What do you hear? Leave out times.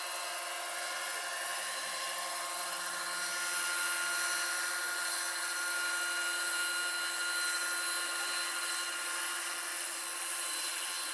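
Electric motor and rotors of a 700-size Lockheed XH-51 scale model helicopter in flight: a steady whine of several held tones, growing louder as the model comes closer.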